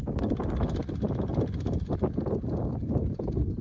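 Single-cylinder diesel engine of a Kubota two-wheel walking tractor chugging with a rapid, uneven knock as it pulls a loaded rice trailer through a muddy paddy.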